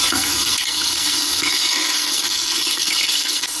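Potato pieces sizzling steadily in hot oil in an aluminium pressure cooker, stirred with a metal slotted spatula that clicks and scrapes against the pot a few times.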